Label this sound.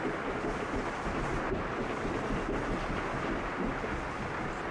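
footsteps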